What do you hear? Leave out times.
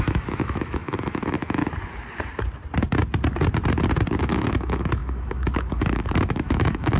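Fireworks display: a dense, continuous barrage of aerial shell bursts and crackling.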